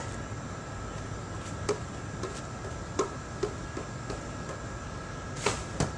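Light, scattered slaps of a hand on a basketball spinning on an umbrella tip, with a louder pair near the end. A steady high whine runs underneath.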